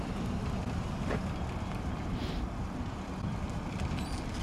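Steady outdoor street ambience: a low rumble with a faint hiss above it, and a light click about a second in.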